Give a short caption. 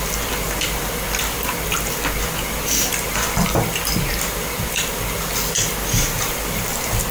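A person eating rice by hand from a steel plate: irregular small clicks and taps of fingers and food on the plate, with chewing and mouth sounds in between.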